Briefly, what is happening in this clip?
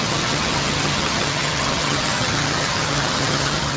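A powerful waterfall heard close: a loud, steady rush of falling water that does not let up.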